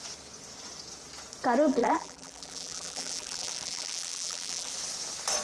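Hot oil sizzling in a kadai over chopped green chillies, ginger and tempering spices. The sizzle grows louder about halfway through as curry leaves go into the oil, and a metal ladle clinks against the pan near the end.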